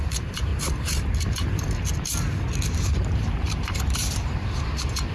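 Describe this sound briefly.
Short shovel digging into dry beach sand: irregular gritty scrapes and soft thuds as sand is dug out and tossed aside.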